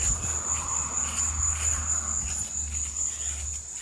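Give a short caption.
Insects trilling in one steady, unbroken high-pitched tone over a low rumble on the microphone.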